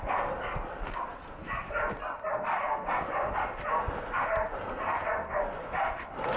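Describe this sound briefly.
Bay dogs barking rapidly and without pause.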